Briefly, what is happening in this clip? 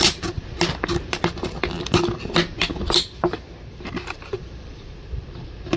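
Thin plastic PET bottle being pierced and cut with a utility knife: sharp, irregular clicks and crackles of the plastic, coming in bunches with quieter gaps between.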